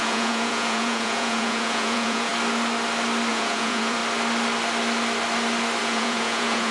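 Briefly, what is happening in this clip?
Lobster warehouse pumps running steadily and loudly: an even rushing machine noise with a constant low hum.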